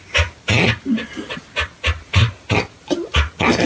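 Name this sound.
dog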